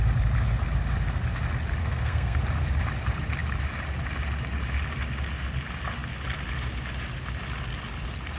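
Low engine rumble of a vehicle fading slowly into the distance, over faint outdoor background noise.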